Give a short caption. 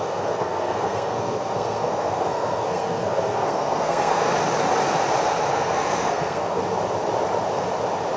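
Street luge rolling downhill at about 80 to 95 km/h: a steady rumble of urethane wheels on asphalt mixed with wind rush, growing slightly louder as speed rises.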